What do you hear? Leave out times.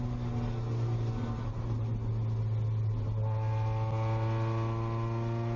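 In-car sound of a Spec Miata's four-cylinder engine at racing load.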